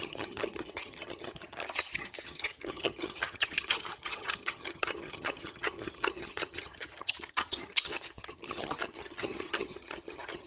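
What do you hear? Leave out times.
Close-miked crunching and chewing of a whole pan-fried dried yellow croaker (gulbi), bones and head eaten along with the flesh, with a steady run of sharp crunches.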